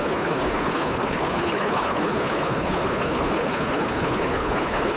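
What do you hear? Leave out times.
Steady rush of a shallow creek running over rocks.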